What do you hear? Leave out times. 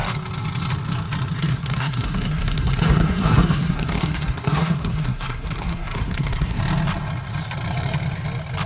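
Sand rail's rear-mounted engine running and revving in a few surges as the buggy is driven down the trailer ramps onto the sand.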